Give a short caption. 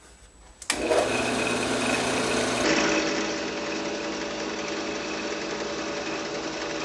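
Bench drill press running steadily while a needle-file bit grinds slots through small stainless steel tubes.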